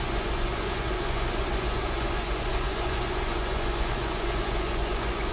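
A 2006 Acura TL's 3.2-litre V6 engine idling steadily while it warms up.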